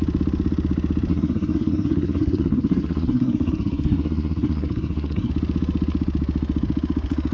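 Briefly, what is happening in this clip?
Enduro dirt bike engine running steadily at low speed, heard from on the bike.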